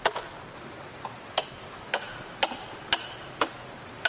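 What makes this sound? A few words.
tool on bamboo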